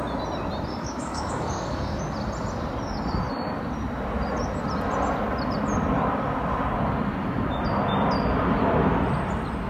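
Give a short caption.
Boeing 787-9 Dreamliner on approach passing overhead, its jet engine noise growing steadily louder through the clip. Small birds chirp throughout.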